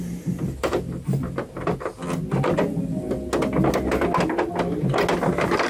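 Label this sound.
plastic toy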